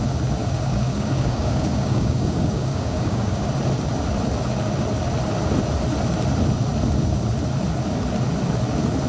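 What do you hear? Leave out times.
Helicopter engine and rotors running steadily, heard loud from inside the passenger cabin in flight.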